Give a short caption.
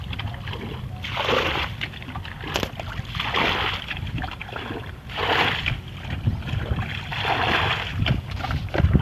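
Wind buffeting the microphone in uneven gusts.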